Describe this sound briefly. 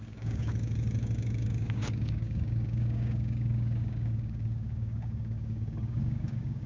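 Four-door Jeep Wrangler's engine pulling under load as it crawls up a rock ledge.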